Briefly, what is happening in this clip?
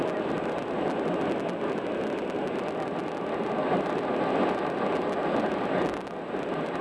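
Steady road and tyre noise heard from inside a car cruising at freeway speed.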